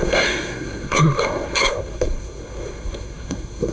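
Knife cutting and scraping into a pumpkin: two short scraping strokes about one and nearly two seconds in, then faint small clicks and rubs.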